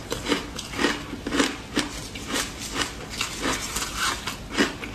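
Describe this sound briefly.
Close-miked crunching and biting of shaved matcha ice, a steady stream of crackling bites and chewing.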